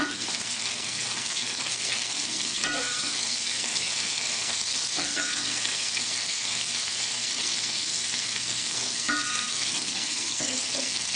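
Ground-beef meatballs sizzling steadily in hot bacon grease in a stainless steel skillet as they brown. A few brief sounds of a wooden spatula against the pan come as they are turned.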